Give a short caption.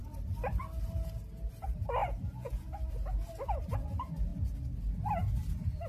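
Nursing puppies whimpering and squeaking as they suckle: many short, high squeaks scattered throughout, over a steady low rumble.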